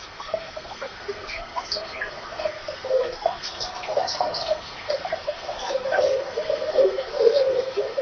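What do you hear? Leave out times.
Tap water running into a plugged bathroom sink as it fills.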